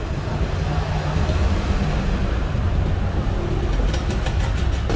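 Steady low rumble and hum of machinery running.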